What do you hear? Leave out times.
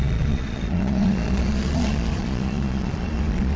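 Motor vehicle engine running steadily nearby with a low rumble.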